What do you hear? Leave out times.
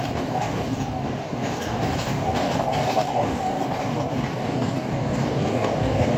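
Passenger train carriages running along the track, a steady rumble and rattle with the wheels clicking over rail joints, heard through an open carriage doorway.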